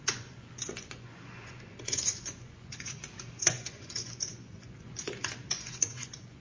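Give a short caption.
Clay poker chips clicking in quick irregular runs as a player riffles and fingers a stack at the table, over a low steady hum.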